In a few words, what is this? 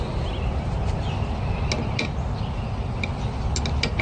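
wrench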